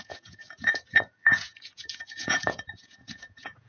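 Stone pestle grinding and knocking in a stone mortar (ulekan and cobek), crushing chillies, shallots and garlic into a paste: irregular clacks and scrapes of stone on stone, the loudest about one and a half seconds in.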